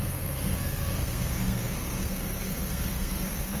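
Steady mechanical noise, a low hum under an even hiss, from running equipment during a coolant flush.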